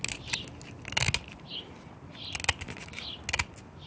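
Hand metal snips cutting through taped stainless-steel braided hose: a series of sharp snips and crunches of the steel wire braid, the loudest just over half a second in.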